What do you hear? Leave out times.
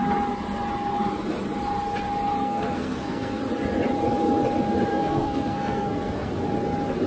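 Steady whine and rumble of a parked jet airliner's machinery running on the ramp: one high tone held over a broad, even rumble.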